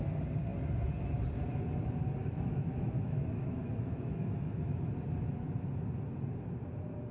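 Trenord double-deck suburban electric train running past on the track beside the platform in an underground station: a loud, steady rumble with a whine, easing off slightly toward the end.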